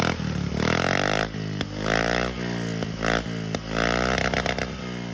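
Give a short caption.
Yamaha Fazzio's 125 cc single-cylinder scooter engine running through an Apido V4 aftermarket exhaust. It idles with an even putter.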